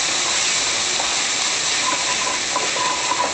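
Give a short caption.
Grated potato, onions and peanuts frying in oil in a metal kadai on a lowered flame: a steady sizzle that slowly dies down, with a spatula stirring through it and a few light taps against the pan.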